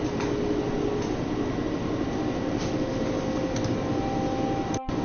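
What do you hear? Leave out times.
Scattered faint clicks and rustles of small items being handled, over a faint steady hum.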